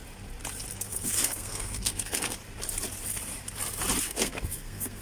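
Thin plastic packaging bag crinkling and rustling in short spells as it is handled and pulled open, with a sharp knock at the very end.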